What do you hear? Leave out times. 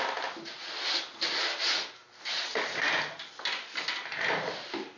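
A small hand tool scraping across a model jet's sheeted wing surface in quick repeated strokes. The strokes come in runs with short pauses between them.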